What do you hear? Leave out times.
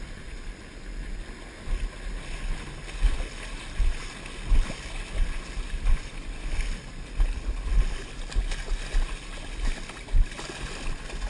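River water sloshing around a wading angler's legs, heard muffled through a GoPro's waterproof housing, with many irregular low thumps and a steady rushing hiss.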